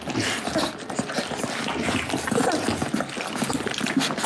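Dalmatian puppies suckling from their mother: a busy patter of wet sucking and smacking clicks, with a few brief squeaks among them.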